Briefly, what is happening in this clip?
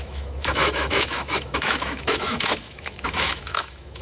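Hand saw cutting through a dead branch.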